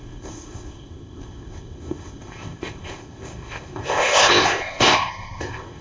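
Cookware being handled: a few faint knocks, then a loud scraping clatter about four seconds in and a sharp knock just after.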